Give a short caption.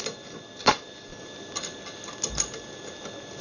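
Small clicks, taps and light rattles of hands fitting a pair of case fans with wire grilles onto a CPU heatsink inside a computer case.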